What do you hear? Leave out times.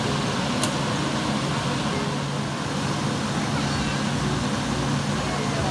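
Steady low outdoor hum with faint, distant children's voices calling now and then, and a few light clicks.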